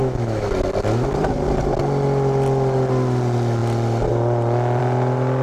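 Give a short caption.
Porsche Boxster engine through a tuned exhaust, pulling up a hill climb.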